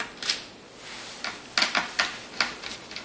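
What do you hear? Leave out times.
Small screwdriver clicking and tapping against the screws and metal hard-drive caddy of a laptop as the screws are undone: a run of irregular sharp clicks.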